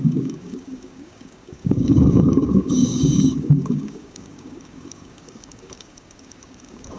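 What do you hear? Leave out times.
Scuba diver's regulator breathing underwater.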